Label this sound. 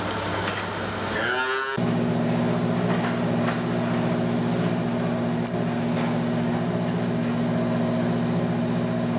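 machine hum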